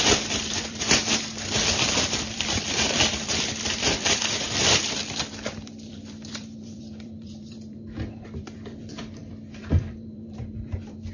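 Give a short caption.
Packaging being crinkled and rustled by hand as an item is unwrapped.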